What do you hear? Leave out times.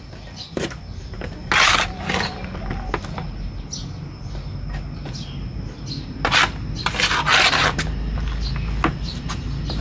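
Gloved hands working crumbly potting soil and compost into plastic nursery pots.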